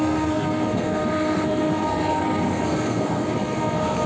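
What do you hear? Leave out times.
Train horn sounding over the steady rumble of coaches rolling on the rails.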